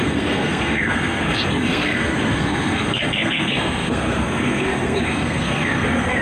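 Birds in the trees calling with short falling chirps, scattered every second or so and briefly bunched into a quick run a little over two and a half seconds in, over a steady outdoor hiss.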